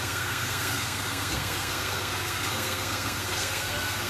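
A motor running steadily, giving an even low hum.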